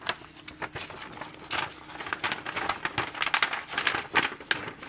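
A folded paper poster rustling and crinkling as it is handled, a quick irregular run of crisp crackles.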